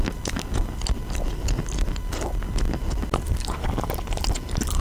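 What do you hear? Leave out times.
Pieces of chalk, some coated in a brown paste, bitten and chewed right against a lavalier microphone: dense, irregular crunching and crackling.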